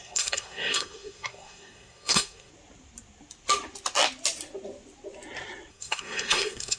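Handling noises of hands on turntable parts: scattered sharp clicks and taps, the loudest about two seconds in and a few more a little later, with light rustling of a plastic tag.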